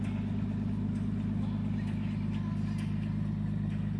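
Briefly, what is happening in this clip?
Engine of a 1950 Bombardier B12 snow bus idling steadily, an even low-pitched running with no revving.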